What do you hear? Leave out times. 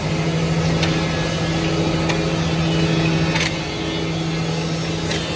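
A CNC tenon milling machine running in a woodworking shop, giving a steady motor hum.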